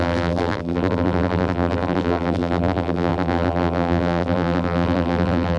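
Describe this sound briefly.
Caterpillar 320C L hydraulic excavator demolishing a building: its diesel engine and hydraulics run steadily under a constant clatter and crunch of metal siding and debris being torn and dropped, with many sharp knocks and bangs.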